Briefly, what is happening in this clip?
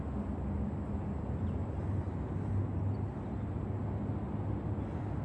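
Steady low rumble of road traffic.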